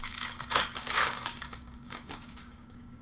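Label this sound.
card pack wrapper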